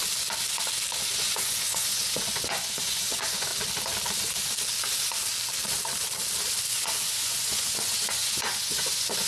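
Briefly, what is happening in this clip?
Chopped onion, green capsicum and garlic sizzling in hot oil in a wok while being stirred with a wooden spoon.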